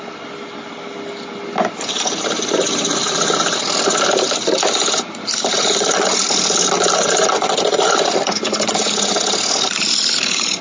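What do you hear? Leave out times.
Wire whisk beating chalk ground in a saucepan.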